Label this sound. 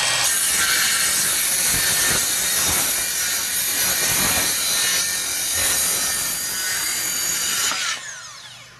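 circular saw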